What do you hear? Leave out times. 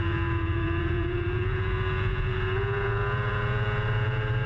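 Onboard sound of a racing superbike's engine at speed, its pitch rising and falling in long sweeps as it accelerates down the straights and slows for corners.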